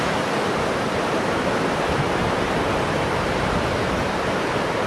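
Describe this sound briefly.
Steady, even rush of ocean surf washing onto a sandy beach.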